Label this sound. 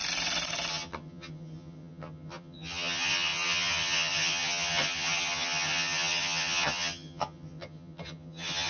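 cordless ratchet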